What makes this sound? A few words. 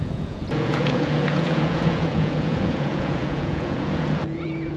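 jet ski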